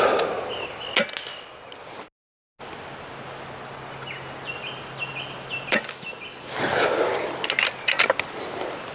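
Air rifles firing in turn: two sharp shots about five seconds apart, then a quick run of lighter clicks near the end.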